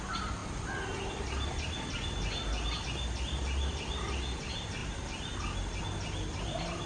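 Indian grey hornbill calling a rapid, even series of short high notes, about three a second, starting a second or two in, over a low rumble.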